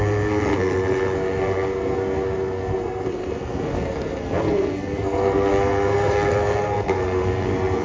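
BMW 1200 motorcycle engine running hard under acceleration, its note climbing slowly and dipping briefly three times, about a half, four and a half and six and a half seconds in.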